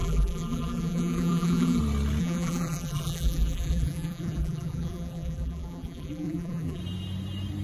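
Ferrari 458 Italia's naturally aspirated V8, fitted with a Novitec exhaust, pulling away at low speed; its note rises slightly and then falls away about three seconds in. Quieter engine noise from passing traffic, including a motorcycle, follows.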